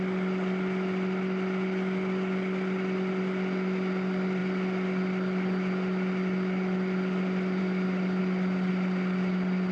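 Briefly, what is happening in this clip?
Motor vehicle engine running at a steady cruise over road and wind hiss.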